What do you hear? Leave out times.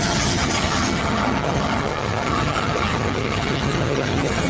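Kintetsu electric train running along the track, with a steady wheel-on-rail rumble.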